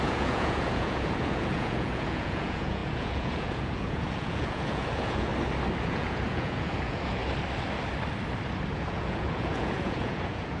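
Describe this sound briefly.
Wind buffeting the microphone over the rushing wash of harbour water stirred by passing ships.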